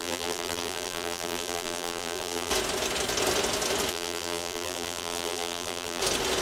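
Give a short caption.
Hydraulic pump of a 1/14-scale Lesu ET30H RC wheeled excavator running with a steady mechanical whine as the machine digs.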